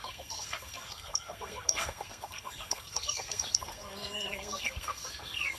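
Farmyard chickens clucking, with high falling peeps repeating every second or so and a hen's drawn-out call about three and a half seconds in, over scattered short taps and scratches.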